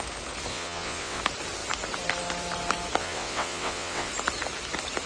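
Rain falling, with a steady hiss and scattered drops ticking irregularly on a nearby surface.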